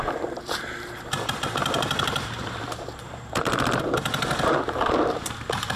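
Paintball marker firing rapid strings of shots, with a quieter string early and the loudest strings about three and a half seconds in and again near the end.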